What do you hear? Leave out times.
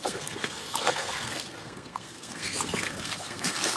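Hooked coho salmon splashing and thrashing at the surface of shallow river water, over the steady rush of the river.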